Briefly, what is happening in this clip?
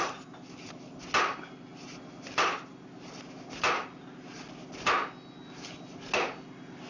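A 14-pound sledgehammer pounding a hot steel workpiece seated in an anvil block.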